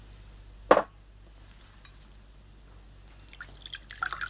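A single sharp knock on the table about a second in. Near the end, liquid is poured from a bottle into a glass, a trickling patter that builds up.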